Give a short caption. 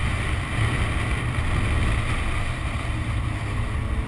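Nissan 370Z's V6 engine running as the car slides across a wet track, with heavy wind rumble on an outside-mounted microphone and the hiss of tyre spray off standing water.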